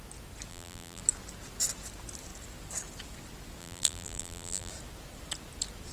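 Bare fingers mixing oily curry into rice on a metal plate, making scattered wet clicks and squelchy crackles. The sharpest come about one and a half and four seconds in.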